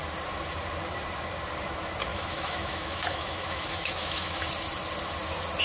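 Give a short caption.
Chopped garlic and onion sizzling in oil in a nonstick pot while a wooden spatula stirs them, scraping and knocking against the pot a few times.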